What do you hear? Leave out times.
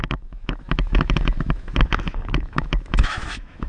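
Roller hockey sticks clacking and knocking against each other and the rink boards in a close scramble.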